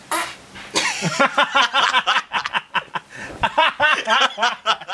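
Laughter: a run of quick, repeated voiced bursts starting about a second in, after a brief rush of noise.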